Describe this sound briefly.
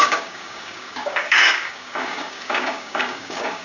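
Wooden spatula stirring and scraping a wet spice paste in a nonstick kadai.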